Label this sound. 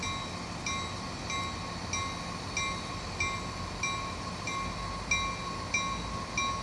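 crossing bell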